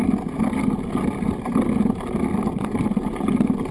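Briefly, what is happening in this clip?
Mountain bike rolling over a dirt trail.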